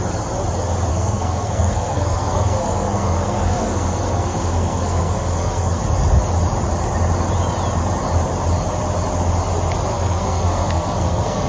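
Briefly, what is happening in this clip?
Outdoor ambience.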